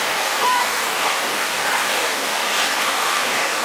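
Steady rush of the Rocky Broad River running over rocks and boulders.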